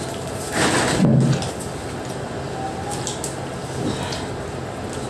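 Pizza eating: quiet chewing and the handling of slices, with one short louder bump about a second in, over a faint steady hum.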